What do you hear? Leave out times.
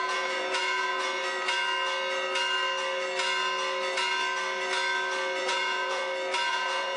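Church bells ringing a fast, continuous festive peal, the strikes following closely one after another and overlapping as they ring on.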